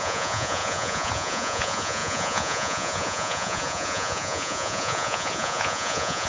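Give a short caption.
Steady splashing and slurping of a crowd of carp and tilapia feeding at a pond's surface.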